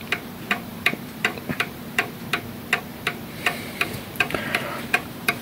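Sessions beehive mantle clock from the late 1910s ticking steadily, its anchor escapement giving faint, even ticks a little under three a second.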